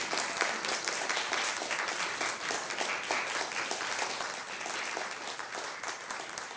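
Small audience applauding, a dense patter of hand claps that slowly thins and grows quieter toward the end.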